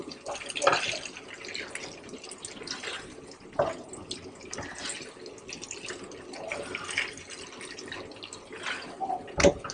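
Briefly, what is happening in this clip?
Chopped ground beef and melting cheese sizzling and crackling on an electric griddle.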